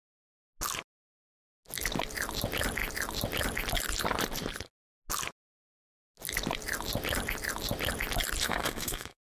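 Crunchy biting and chewing of food, in two stretches of about three seconds each, each preceded by a short sharp sound, with dead silence between them.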